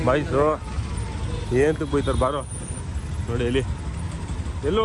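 Short spells of people talking over a steady low rumble of road traffic and vehicle engines.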